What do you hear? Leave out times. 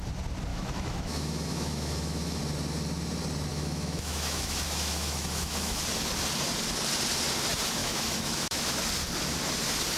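Fishing boat under way, its engine running with a steady low drone beneath the rush of water from the wake and wind buffeting the microphone.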